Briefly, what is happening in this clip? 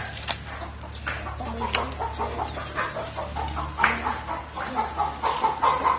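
Chickens clucking.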